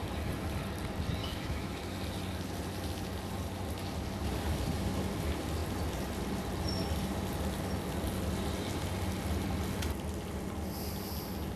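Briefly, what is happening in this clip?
Diesel train engine idling with a steady low hum.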